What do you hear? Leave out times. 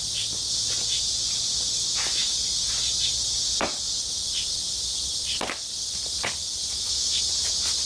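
A steady, high insect chorus, with irregular sharp slaps and stamps from a xingyi quan practitioner's strikes and footwork on concrete, about seven of them loud and many fainter.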